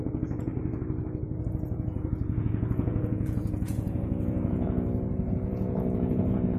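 Helicopter flying overhead: a steady, rapidly pulsing rotor beat over an engine drone, growing slightly louder, then cut off abruptly near the end.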